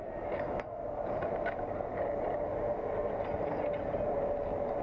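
A steady mechanical hum with a constant mid-pitched tone over a rushing noise, broken by a few short clicks and knocks.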